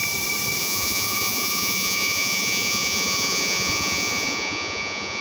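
Electric multiple unit pulling into the platform and rolling past at low speed: a rumble with a steady high whine on top, loudest about one and a half seconds in, then easing off as it slows.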